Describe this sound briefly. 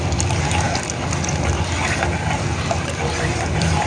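Custard mixture poured slowly into hot milk in a steel pot while a metal spoon stirs it, scraping and clicking against the pot, over a steady low hum.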